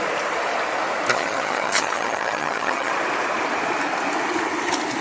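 Shallow stream running over rocks, a steady rush of water, with a few faint clicks.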